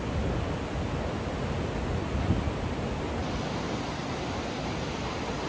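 Steady rushing of a fast mountain river, the Parvati, as an even wash of noise.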